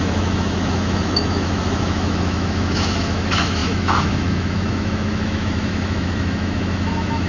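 Aircraft rescue firefighting truck running its engine and water pump at a steady low drone while its turrets spray water, with a rushing hiss over it. A few brief bursts of noise come about three to four and a half seconds in.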